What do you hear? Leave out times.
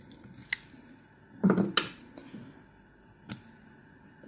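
Small fly-tying scissors snipping tying thread: a few faint, sharp clicks.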